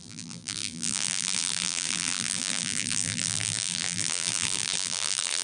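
Plastic packaging crinkling as a diamond-painting kit's plastic-sleeved canvas and small bags of drills are handled. The crackling starts about half a second in and goes on irregularly.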